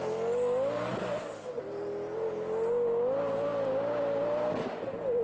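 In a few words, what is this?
sports car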